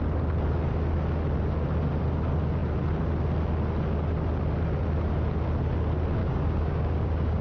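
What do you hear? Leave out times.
Light single-engine propeller plane in cruise: the engine and propeller drone steadily with a deep, unchanging hum, under a constant rush of airflow noise.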